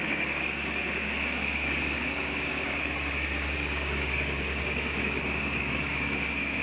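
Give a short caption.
Kubota B3200 compact tractor's diesel engine running steadily under load while its front-mounted snowblower throws slush, with a steady high whine over the engine note.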